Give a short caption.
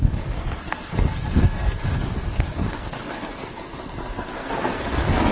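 Wind buffeting the microphone in gusty low rumbles.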